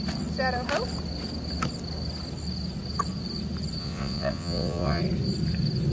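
Crickets trilling in one steady, high-pitched tone, with a few sharp clicks scattered through.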